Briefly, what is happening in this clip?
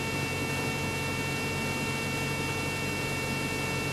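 Steady cabin drone of a Cessna 172 on short final, engine and propeller at reduced power, with several thin high tones humming steadily above it and no change in power.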